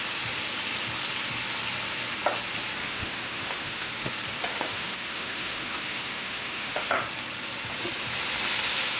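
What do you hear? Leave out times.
Bok choy and shiitake mushrooms sizzling in hot oil and sauce in a wok while being stirred, with a few light knocks.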